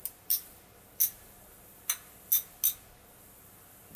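Casino chips clicking against one another as they are picked up and stacked by hand while being counted: about seven sharp clicks, irregularly spaced, over the first three seconds.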